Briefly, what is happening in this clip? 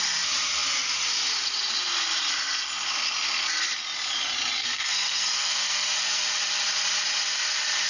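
Angle grinder grinding a small steel knife part clamped in a bench vise: a loud steady grind with a high whine.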